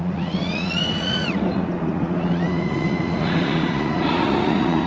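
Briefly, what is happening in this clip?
Small battery-electric RC plane's motor and propeller whining, the pitch rising and falling several times as the throttle is worked, over a steady low hum.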